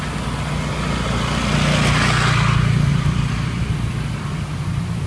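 Motor scooter riding past close by: its engine grows louder, is loudest about halfway through, then fades away.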